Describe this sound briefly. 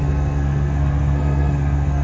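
Steady cabin noise inside an Airbus A320 flying through cloud: the jet engines and airflow make a loud, unbroken low hum with a few steady tones above it.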